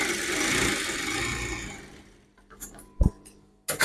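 Industrial lockstitch sewing machine running fast as it stitches cotton fabric, then slowing and stopping about two seconds in. A few sharp clicks and a knock follow as the work is handled.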